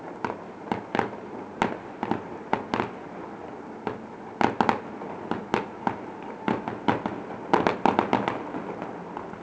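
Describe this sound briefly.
Distant aerial fireworks display: shells bursting in a rapid, irregular run of bangs and crackles.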